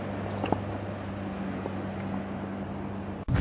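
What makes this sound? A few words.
footsteps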